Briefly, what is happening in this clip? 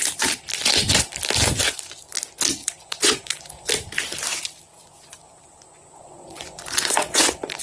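Hands squeezing, folding and pressing a large blob of glossy slime, giving bursts of wet crackling and popping.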